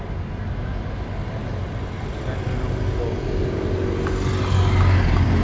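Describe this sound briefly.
A police escort motorcycle and a Skoda estate team car passing close by. Their engine and tyre noise builds to a peak.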